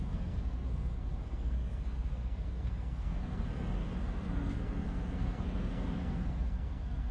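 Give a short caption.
Semi truck's diesel engine running, heard inside the cab as the truck moves slowly.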